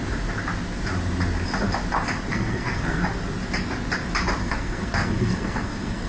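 Juggling balls slapping into the hands as they are caught and thrown: an irregular run of soft clicks, a few a second, the sharpest about five seconds in.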